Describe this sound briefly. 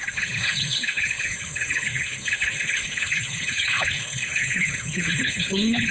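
Insects trilling at the water's edge.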